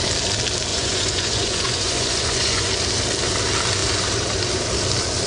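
Silver (coho) salmon fillet sizzling steadily as it cooks on a hot grill.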